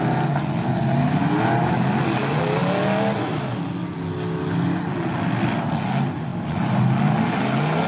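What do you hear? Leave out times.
Engines of several demolition derby cars revving hard at once as they churn through deep mud, many pitches rising and falling over one another.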